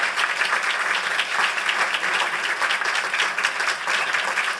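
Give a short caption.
Audience applauding steadily, a dense even clatter of many hands.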